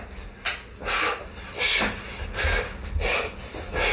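Heavy breathing from exertion during plank walks: about five short, forceful exhalations through the mouth or nose, coming a little under a second apart.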